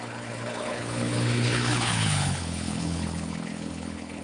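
A motor vehicle passing close by on the road. Its engine grows louder, peaks about two seconds in, drops in pitch as it goes past, then fades away.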